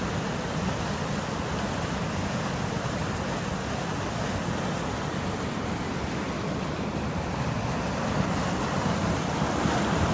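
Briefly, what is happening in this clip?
Steady rush of a creek in full flood, muddy floodwater churning fast.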